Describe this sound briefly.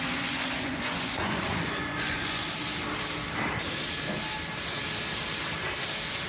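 Polyurethane foam-moulding line running: a steady machinery hum with long stretches of loud hissing that start and stop.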